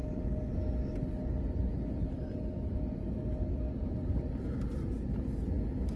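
Airliner cabin noise while taxiing after landing: a steady low rumble of the engines and the wheels rolling over the taxiway. A faint steady hum over it stops about three and a half seconds in.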